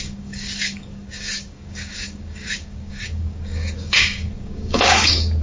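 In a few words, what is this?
razor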